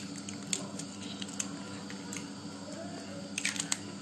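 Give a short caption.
An eggshell being pulled apart by hand over a mug, giving several faint sharp clicks and crackles as the egg drops in. A steady low hum runs underneath.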